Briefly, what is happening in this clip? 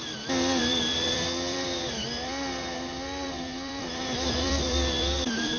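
Home-built remote-control weed trimmer running over grass, its motor giving a steady, high buzz. The pitch dips and recovers several times.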